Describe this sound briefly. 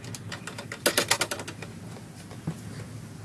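Hand ratchet clicking in short quick runs, with scattered knocks of tools against metal parts, tightening the nuts of an oil catch can's mounting bracket.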